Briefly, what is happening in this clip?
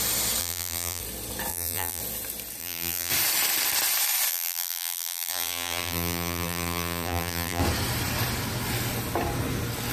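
A can opener clicking around the rim of a sardine can, with a few louder sharp knocks.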